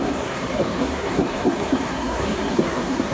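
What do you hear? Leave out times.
First Great Western High Speed Train running past on the near track: a steady rumble of coaches with scattered wheel clicks over the rail joints.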